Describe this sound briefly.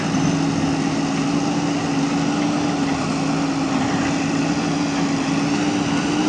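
JCB backhoe loader's diesel engine running steadily at working speed while the backhoe arm is worked, a constant drone with no pauses.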